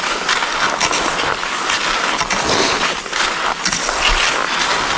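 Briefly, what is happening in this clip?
Cross-country skis sliding and scraping along groomed classic tracks in snow, with short clicks and crunches from the stride and pole plants.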